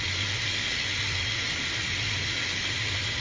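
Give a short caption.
Wood lathe running with a steady motor hum and a high whine while a hand chisel scrapes the spinning wooden workpiece.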